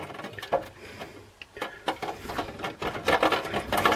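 A small bristle brush scrubbing and scraping inside a metal sink drain tailpiece, working loose black gunk that is slowing the drain. A few scattered scrapes and clicks at first, then steadier back-and-forth scrubbing from about two seconds in.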